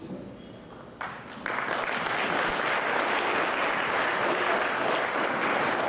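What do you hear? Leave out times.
Audience applauding.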